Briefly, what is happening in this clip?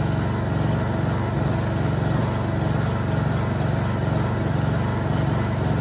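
Honda EU2200i inverter generator's small single-cylinder four-stroke engine running after a carburetor cleaning, a steady hum with a slight regular pulse in it. It still has a little hesitation, which the owner puts down to old gas.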